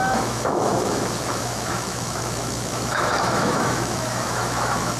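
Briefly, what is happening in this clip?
Candlepin bowling alley sound with background chatter and scattered knocks.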